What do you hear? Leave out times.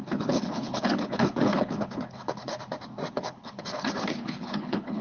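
Pencil lead scratching on paper in quick, short sketching strokes.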